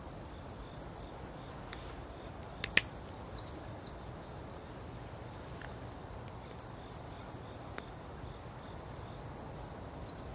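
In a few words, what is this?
insects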